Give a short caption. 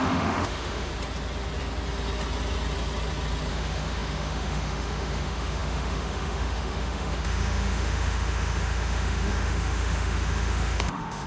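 Outdoor road traffic noise with cars going past, changing abruptly several times.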